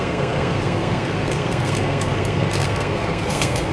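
A few light metallic clinks as a Dana 30 pinion gear and bearing are set down into the axle housing, over a steady background hum.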